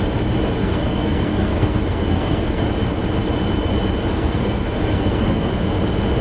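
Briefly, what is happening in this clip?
Inside the cab of a CFR 060-DA diesel-electric locomotive: its Sulzer diesel engine runs steadily with track noise.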